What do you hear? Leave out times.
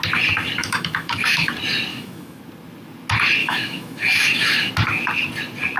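Typing on a computer keyboard: quick runs of key clicks in bursts.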